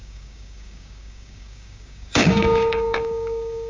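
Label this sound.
rifle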